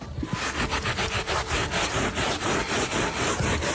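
Scrubbing on a wool carpet's pile by hand, rubbing back and forth over a stain in quick, even strokes that start about half a second in.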